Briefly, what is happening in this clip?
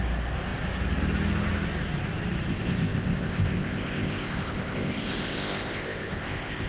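Steady low background rumble, like road traffic.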